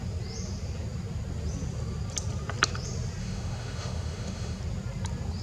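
Forest ambience: a short high rising call repeats about once a second over a steady low rumble. A few sharp clicks stand out, the loudest about two and a half seconds in.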